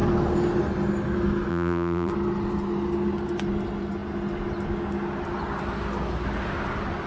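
Road traffic passing close by on a highway: a vehicle's steady engine hum and tyre rumble, loudest at the start and slowly fading away. A couple of faint sharp clicks sound midway.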